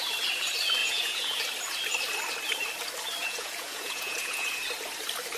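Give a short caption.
Steady rain falling, a continuous hiss with scattered drips.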